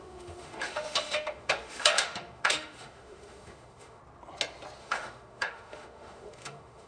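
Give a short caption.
A steel pry tool levering a metal exhaust hanger rod out of its rubber isolator.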